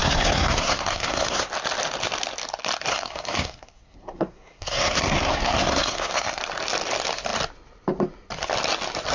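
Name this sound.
plastic bag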